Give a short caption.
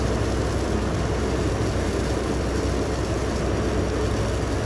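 Stone slinger truck running steadily, its conveyor throwing a continuous stream of 3/4-inch crushed stone onto a gravel trail.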